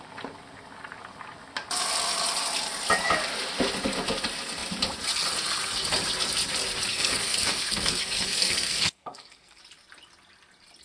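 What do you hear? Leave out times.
Kitchen sounds while braising lotus root on a gas stove.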